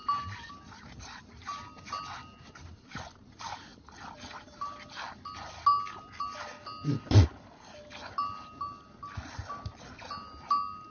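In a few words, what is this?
goat bell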